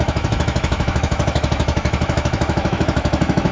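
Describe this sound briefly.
Engine of an outrigger fishing boat running steadily under way, with a fast, even chugging.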